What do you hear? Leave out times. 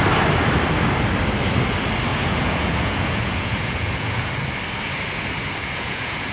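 Gulfstream V's twin Rolls-Royce BR710 turbofans at takeoff power.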